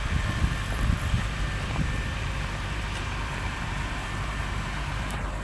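Mitsubishi motor grader's diesel engine running steadily as the machine grades a gravel road base, a low even rumble.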